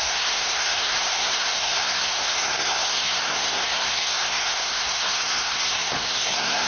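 Chopped onion sizzling steadily as it fries in hot oil in a steel pan, with light scrapes of a wooden spoon stirring it now and then.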